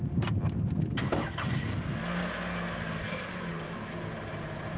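A few sharp knocks and clunks, then from about two seconds in a car engine runs steadily with a low hum and a hiss.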